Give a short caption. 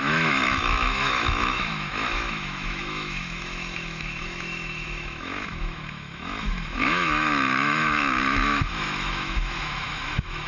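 Motocross dirt bike engine revving hard and shifting, its pitch climbing and falling over and over as the throttle is opened and rolled off.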